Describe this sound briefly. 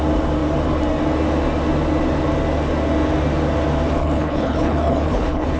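Bobcat E50 mini excavator's diesel engine running steadily under load while digging.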